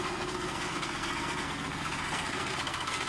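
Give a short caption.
Small engine running steadily, belt-driving a mini stone crusher, with a constant rattling and grinding of stones being fed in and crushed.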